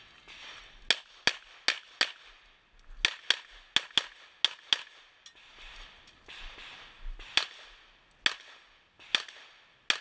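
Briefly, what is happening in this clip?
Glock 9mm pistol shots in quick pairs.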